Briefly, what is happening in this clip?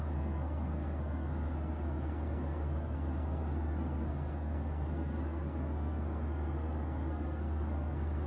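Steady drone inside the cabin of a Boeing 737-800 airliner: engine and airflow noise, a strong low hum under an even rushing hiss, unchanging throughout.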